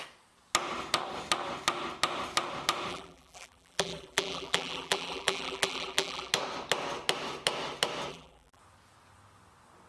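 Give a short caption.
A hand saw trimming protruding wooden dowels flush with a tabletop.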